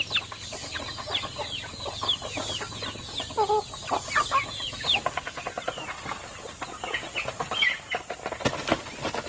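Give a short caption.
Free-ranging chickens clucking and chicks peeping as the flock feeds.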